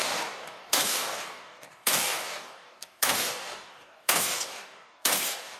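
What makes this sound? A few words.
shotgun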